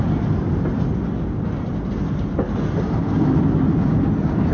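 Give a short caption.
Freight hopper wagons rolling slowly along the track, pushed by a diesel shunting locomotive.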